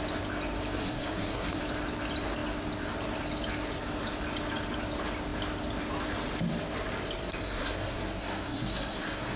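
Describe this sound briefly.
Aquarium filter running: a steady trickle and splash of circulating water under a faint, steady hum.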